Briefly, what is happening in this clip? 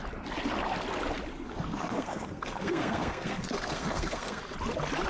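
Packraft being paddled: the paddle dipping and splashing in the water stroke after stroke, unevenly.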